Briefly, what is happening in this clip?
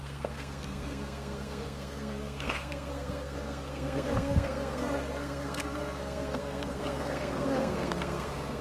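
Japanese honeybees buzzing in and under a wooden box hive: a dense, continuous hum of many wings, wavering in pitch as bees fly close.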